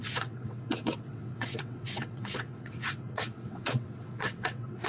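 Brisk scrubbing and dabbing strokes of an inking tool on cardstock as Distress ink is worked into the paper, about two or three short swipes a second, with a few sharper taps among them.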